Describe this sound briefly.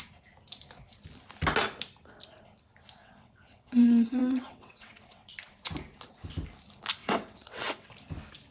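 Wet mouth sounds: scattered lip smacks and tongue clicks after tongue cleaning.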